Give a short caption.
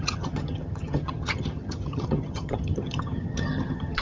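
Close-miked chewing and biting: a continual run of small clicks and crunches from someone eating.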